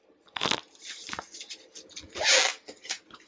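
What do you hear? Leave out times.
Intermittent kitchen handling noises.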